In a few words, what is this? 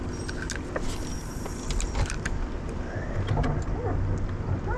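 fishing reel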